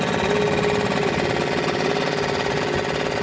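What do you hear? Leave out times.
Engine running steadily at a constant speed, with a fast, even firing pulse.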